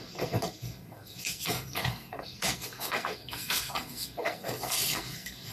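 Small clicks and knocks of a plastic clipboard case being handled on a desk, then a sheet of paper being pulled out and rustling as it is laid down, with one longer rustle about four and a half seconds in.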